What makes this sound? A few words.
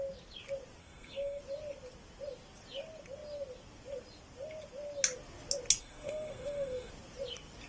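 dove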